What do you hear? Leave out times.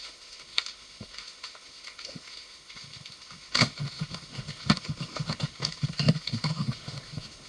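Underwater sound picked up by a diving camera.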